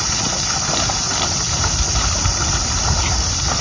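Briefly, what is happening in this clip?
Cicadas droning in a steady high hiss.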